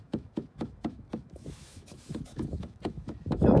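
Quick, repeated taps of a tined, wooden-handled felting tool jabbed into wet wool fleece laid over bubble wrap, a few strokes a second, to drive the fibres together. A short spray-bottle hiss comes about two seconds in.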